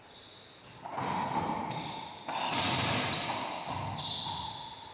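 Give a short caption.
Racquetball rally: a string of sharp cracks as the ball is struck and hits the walls, each ringing out in the enclosed court, with short high sneaker squeaks on the hardwood floor between the hits.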